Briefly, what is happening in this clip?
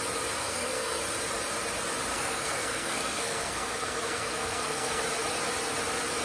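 Sawmill machinery with its log carriage running steadily: a continuous mechanical hum and hiss with a faint steady whine, unchanging in level.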